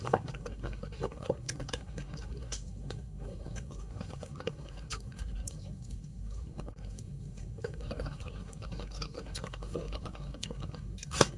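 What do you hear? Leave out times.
Close-miked chewing and crunching of chicken feet curry with rice eaten by hand, with wet squishing as fingers mix the rice and curry.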